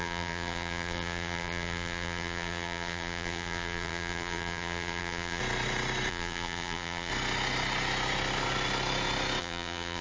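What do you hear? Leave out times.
ATV engine running steadily under way, heard close up from the machine itself.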